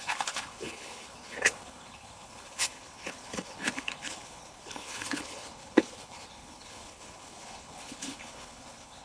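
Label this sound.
water splashing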